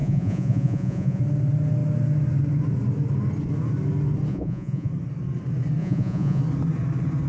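A pack of jet skis running at speed together, their engines blending into one steady, loud drone.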